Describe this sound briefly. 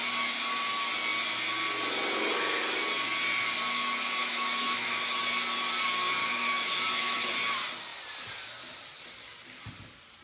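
Rotary polisher with a foam waffle pad running steadily at low speed while buffing cutting compound into a painted car door.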